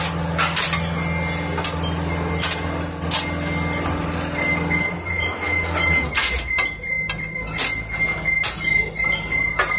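Construction-site metal clanking: sharp knocks about once or twice a second over a steady engine hum. The hum cuts out about two-thirds of the way through, and a steady high whine comes in about halfway.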